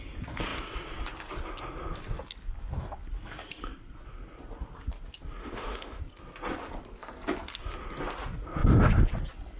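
Footsteps crunching and scuffing over loose brick rubble and grit on a cellar floor, irregular and uneven, with a louder low thud about eight and a half seconds in.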